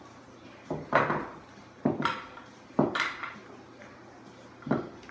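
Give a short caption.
Pool balls clacking together and against a wooden triangle rack as they are gathered by hand and racked.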